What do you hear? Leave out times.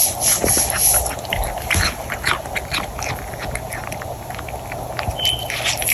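A cat eating raw meat out of a person's hand: faint, quick, irregular chewing clicks.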